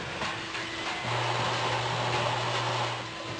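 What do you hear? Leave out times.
Machinery of an automated robotic production cell running.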